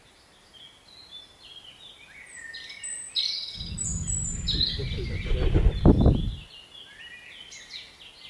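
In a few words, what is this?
songbird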